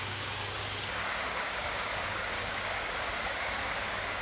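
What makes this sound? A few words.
stream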